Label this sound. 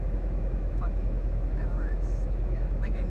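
car interior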